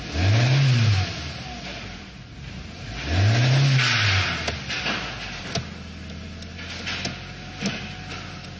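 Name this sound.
car engine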